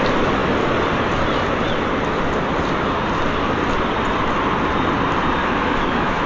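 City street traffic on a multi-lane road: a steady hiss of passing cars and tyres with no distinct single event.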